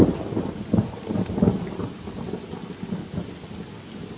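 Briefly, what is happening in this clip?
Steady rain with rolling thunder.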